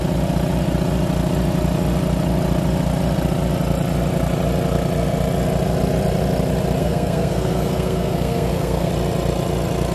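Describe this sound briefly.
Small engine driving a large-capacity water pump, running steadily at an even pace.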